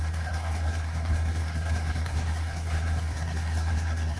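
Three-wheeled dump truck's small engine idling steadily with an even low chugging pulse.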